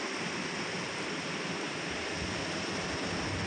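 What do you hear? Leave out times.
Steady rushing of surf breaking along a coral reef, swelling and easing slightly.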